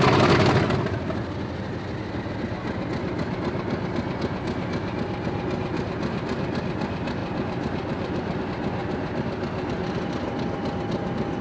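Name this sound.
diesel locomotive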